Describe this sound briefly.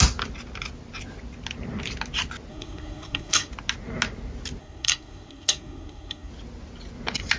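Scattered small clicks and taps of plastic and metal at irregular intervals, with a couple of louder knocks: hands fitting M3 nuts and screwing bolts into a 3D-printed plastic battery adapter.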